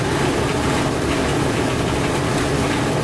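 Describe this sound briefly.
The B-17G Flying Fortress's four Wright Cyclone nine-cylinder radial engines running at taxi power, heard as a steady, loud drone from inside the bomber's nose.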